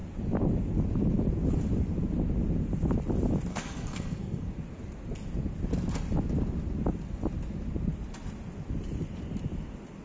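Low rumbling wind and handling noise on a handheld phone microphone as it is carried along. It starts suddenly and runs with scattered clicks and knocks.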